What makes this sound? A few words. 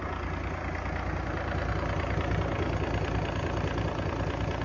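diesel engine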